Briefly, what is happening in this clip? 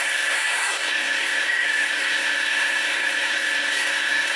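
Bench drill press running, its bit cutting through a flat steel bar with a steady whine.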